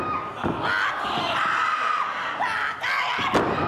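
High-pitched yelling and shouting in a pro wrestling ring, with sharp thuds on the ring: one at the start and a louder one about three and a half seconds in.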